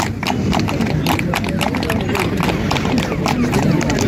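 Scattered hand clapping, several sharp claps a second at an uneven pace, over crowd chatter.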